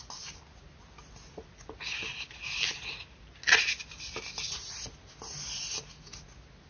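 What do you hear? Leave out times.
Paper sticker sheets and cards handled by hand, with the crinkle of a clear plastic sleeve.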